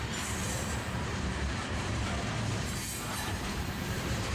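Tank cars of a crude oil freight train rolling steadily past close by: continuous noise of steel wheels running on the rails.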